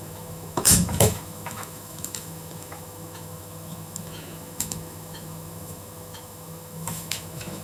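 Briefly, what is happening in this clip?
K'nex plastic rods and connectors being handled and snapped together: scattered light clicks.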